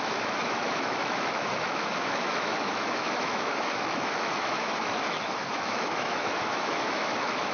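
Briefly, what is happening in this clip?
River water rushing steadily over a rocky bed.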